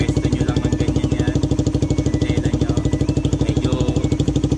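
Motorcycle engine running steadily at idle with an even rapid pulse, turning the rear wheel while a cloth is held against the hub to polish it.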